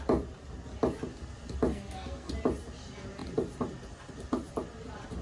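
A Phillips screwdriver driving in the screw that holds a new Moen shower handle in place, with a short click or creak about once a second as it turns.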